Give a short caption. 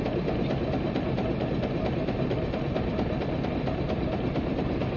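110 hp Case steam traction engine pulling against a belt-driven brake.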